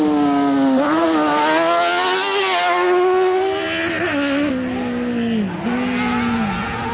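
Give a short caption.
Twin-engine Suzuki-powered autocross buggy racing on dirt, its engines revving high and dropping again and again through gear changes and corners.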